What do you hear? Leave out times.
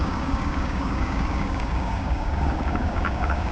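Wind rushing over the microphone of a camera mounted on a hang glider in flight, with a faint tone that slowly rises and falls and a few short rattles and clicks.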